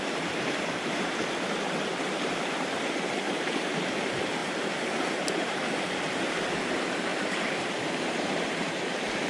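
Shallow mountain stream running over rocks and stones: a steady rush of water.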